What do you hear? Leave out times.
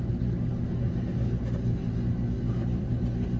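A steady low mechanical hum, with a few faint clicks.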